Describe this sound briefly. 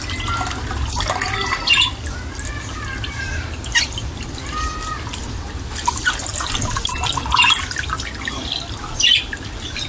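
Water splashing and dripping in a small bowl of shampoo water as a budgerigar is washed by hand, with a few short chirps from the bird.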